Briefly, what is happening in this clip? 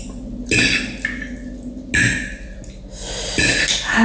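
A person breathing sharply in and out through the mouth between mouthfuls, a reaction to the heat of double-spicy ramen noodles. About six short breaths.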